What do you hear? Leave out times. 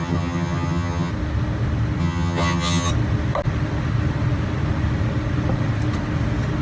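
Chinese cleaver slicing boiled snail meat on a wooden cutting board.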